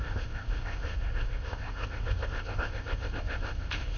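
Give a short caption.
Hand saw cutting through wood in runs of quick rasping strokes with short pauses, broken by a few sharp knocks.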